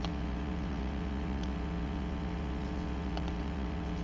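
Steady electrical mains hum, with three faint snips of scissors cutting paper.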